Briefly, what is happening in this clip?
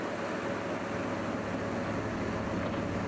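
Ponsse Bear forestry harvester's diesel engine running steadily while its hydraulic crane moves the harvester head, with a faint hydraulic whine. The deep engine hum drops away and returns several times as the crane works.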